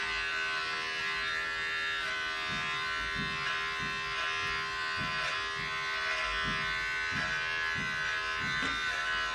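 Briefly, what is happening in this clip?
Corded electric hair clipper running with a steady buzz while cutting hair at the back of the head.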